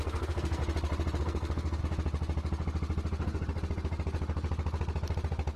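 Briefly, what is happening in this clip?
Yamaha Rhino UTV's single-cylinder engine running steadily, loud and close.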